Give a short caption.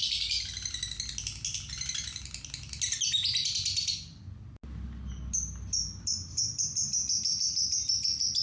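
Caged lovebird giving its long ngekek: a fast, unbroken chattering trill, high-pitched.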